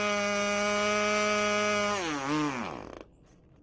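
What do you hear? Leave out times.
O.S. 15LA two-stroke glow engine running at a steady high pitch.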